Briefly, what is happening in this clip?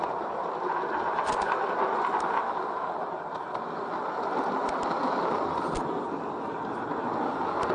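LGB large-scale model train running along its track: a steady electric motor and gear whir with wheels rattling on the rails, heard close up from a camera riding on the train.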